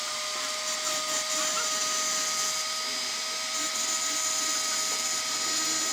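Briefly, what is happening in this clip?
Flexible-shaft rotary tool running at a steady speed with an even high whine, its engraving bit grinding against the work.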